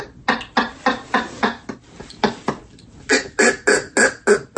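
A woman laughing hard in quick repeated bursts, about three or four a second, breaking off briefly twice before a louder run of laughter in the second half.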